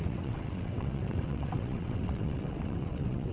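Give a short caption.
Steady low rumble of wind and road noise from riding in a moving vehicle, loud and unbroken throughout.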